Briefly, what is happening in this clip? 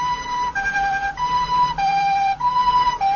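A run of US emergency-vehicle sirens (police, ambulance, fire truck), one after another with short breaks.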